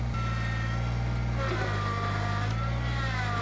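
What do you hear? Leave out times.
A few faint chain clinks.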